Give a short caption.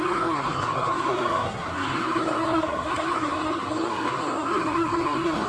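Sur-Ron X electric dirt bike under way across grass.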